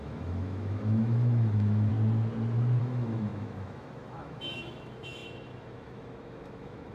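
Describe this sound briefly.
Street traffic hum.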